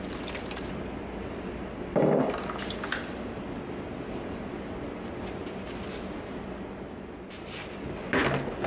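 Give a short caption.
Water poured from a glass pitcher over a leather baseball glove and splashing and dripping into a plastic basin in several short spells, during a hot-water break-in treatment.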